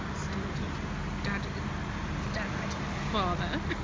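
A car engine running steadily, a low rumble under talk, with a few short rising and falling vocal sounds near the end.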